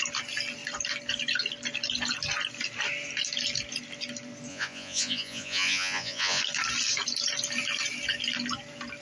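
Silicone whisk beating mayonnaise into lime juice in a plastic bowl, with quick, irregular wet clicking and slopping.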